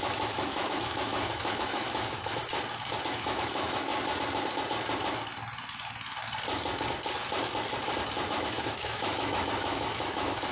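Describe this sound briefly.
Mikasa tamping rammer running at full throttle.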